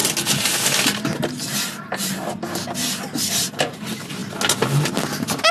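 Wood-grain adhesive vinyl film rustling and scraping as it is pressed and smoothed by hand onto a countertop. Near the end a cat meows once.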